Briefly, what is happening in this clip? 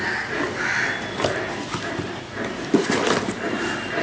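A cardboard box being handled and turned over by hand: soft scraping and rubbing, with a few light knocks and taps.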